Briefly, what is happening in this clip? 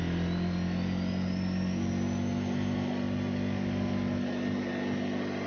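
ATV engine running under way.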